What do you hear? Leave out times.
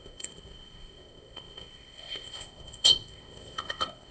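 Light clinks and knocks of tomato pieces being dropped by hand into a stainless steel mixer-grinder jar.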